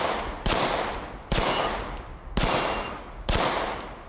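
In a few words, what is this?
pistol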